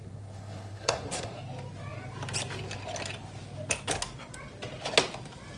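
Scattered clicks and light knocks of a plastic 1/12 RC crawler truck and its pistol-grip transmitter being handled, with the loudest knock near the end as the truck is set down on the desk. A faint steady low hum lies underneath.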